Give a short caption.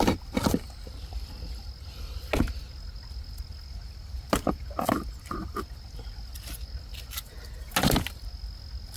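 Wood being chopped: scattered sharp knocks.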